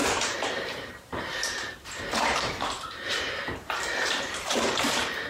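Water sloshing inside a plastic container held against the body as a lunge weight, in repeated surges about once a second as each step back is taken.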